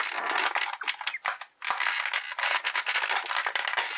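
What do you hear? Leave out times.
Thin clear plastic blister tray crinkling and crackling as it is flexed in the hand, with many small sharp clicks and taps of a plastic action figure being handled against it.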